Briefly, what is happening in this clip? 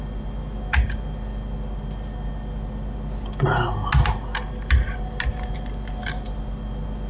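Computer keyboard keystrokes and clicks.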